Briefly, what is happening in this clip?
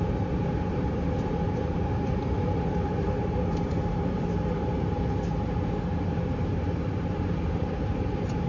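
Steady cabin noise inside an Airbus A319-132 with flaps extended on approach: the drone of its IAE V2500 turbofans and the rush of airflow over the wing, with a steady hum running through it.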